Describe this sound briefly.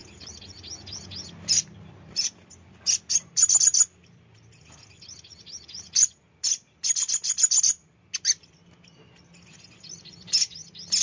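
Caged male sunbird (sogon, sogok ontong) singing in rapid, high-pitched bursts of twittering.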